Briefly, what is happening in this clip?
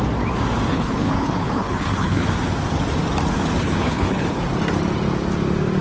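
Steady road traffic noise from cars on the street alongside.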